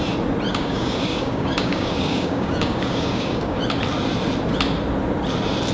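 Hand grease gun being pumped into a front A-arm zerk fitting, a faint short squeak with each stroke about once a second. The fitting takes many pumps before grease appears, which the mechanic takes as a sign that the plastic bushings had never been greased.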